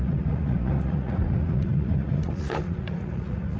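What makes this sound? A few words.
vehicle engine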